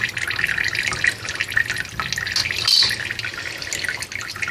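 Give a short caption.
Thin stream of tap water from a kitchen faucet trickling and pattering into the sink below, with fine irregular drips.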